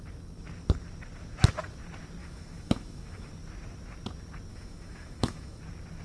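A volleyball being passed back and forth: five sharp slaps of the ball on the players' forearms and hands, about one every second or so, with a longer gap before the last.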